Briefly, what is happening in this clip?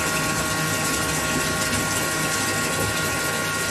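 A 12-volt 1100-gallon-per-hour bilge pump humming steadily while water gushes from its hose into a plastic bucket.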